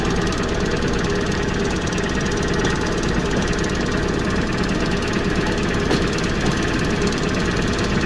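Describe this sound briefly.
ER2R electric multiple unit under way, heard from inside the car.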